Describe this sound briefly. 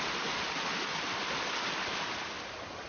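Rushing mountain creek: a steady hiss of flowing water that grows gradually louder.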